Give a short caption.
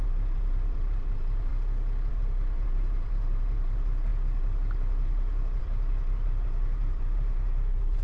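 Semi-truck diesel engine idling steadily, heard from inside the cab as a low, even rumble.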